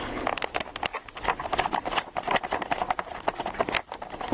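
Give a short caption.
Water gurgling and bubbling in a sealed aquarium as a vacuum draws on it, with a steady hum beneath.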